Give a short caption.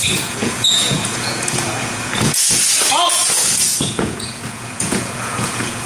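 Athletic shoes squeaking in short chirps and feet thudding on a wooden floor as longsword fencers move, with scattered sharp knocks echoing in a large hall.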